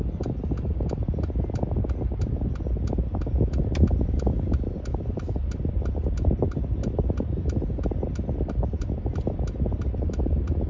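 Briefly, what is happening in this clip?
Inside the cabin of a 2013 Mercedes-Benz A180.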